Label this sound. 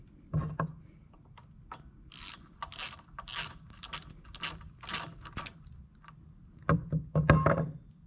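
ratchet wrench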